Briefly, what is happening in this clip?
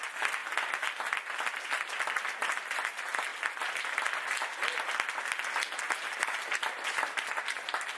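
An audience clapping steadily: dense, continuous applause.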